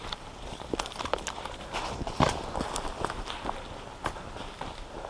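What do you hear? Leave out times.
Footsteps through leaf litter and twigs on a forest floor: irregular crunches and snaps.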